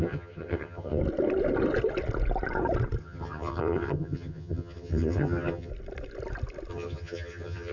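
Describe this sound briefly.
Water sloshing and gurgling close to the microphone, with irregular low thumps and knocks throughout.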